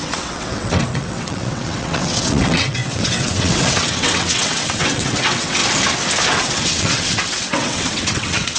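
Cat 314D LCR excavator running while its hydraulic demolition shear works through broken concrete and reinforcing steel: a steady crackle of crunching concrete with many sharp knocks and clatters of falling debris.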